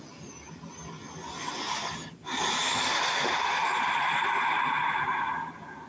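A woman breathing slowly and audibly while holding a deep seated stretch. There is a short, faint breath about a second in, then a longer, louder breath of about three seconds.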